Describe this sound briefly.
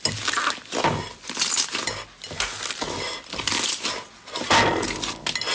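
Hands squishing, stretching and kneading slime, making rapid sticky clicks, pops and crackles.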